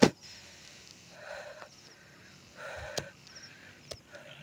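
Heavy breathing of a person out of breath from climbing a steep slope: about three long breaths roughly a second and a half apart. Two sharp clicks come at the very start, and a few light knocks follow.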